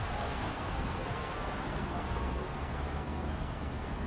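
City street traffic noise: a steady wash of passing vehicles with a deep, continuous low rumble.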